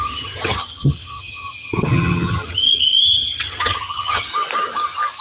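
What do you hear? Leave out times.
Outdoor morning wildlife ambience.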